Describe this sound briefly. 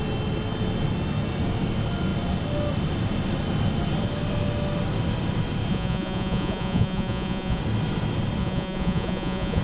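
Cabin noise of a Boeing 777-300ER on final approach: the steady low rumble of its GE90 engines and the airflow, with a few steady high whining tones over it.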